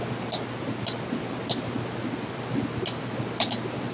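Computer mouse clicking: six short, sharp clicks spread over a few seconds, the last two in quick succession, against near silence.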